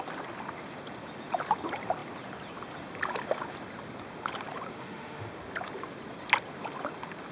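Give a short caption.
Kayak paddle strokes.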